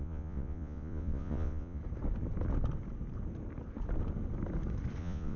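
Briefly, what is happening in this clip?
Mountain bike speeding down a dirt trail: wind rushing over the microphone and tyres rolling on dirt.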